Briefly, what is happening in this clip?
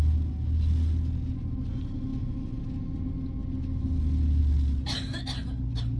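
Steady low rumble of a moving passenger train heard from inside the carriage.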